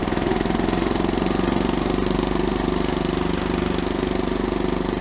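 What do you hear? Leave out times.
Pasquali walk-behind garden tractor's diesel engine running steadily at full speed as the tractor drives on asphalt in third gear.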